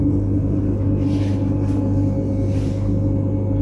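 A steady, even hum made of several constant tones, with two brief faint rustles about one and a half and two and a half seconds in.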